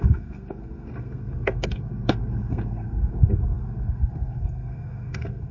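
Scattered, irregular light clicks and rattles of fishing gear being handled, over a low steady rumble.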